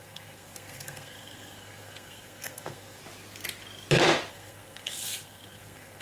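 Scissors snipping lace trim with a few faint, short snips, then a single loud, sharp knock about three and a half seconds in, followed by a brief rustle.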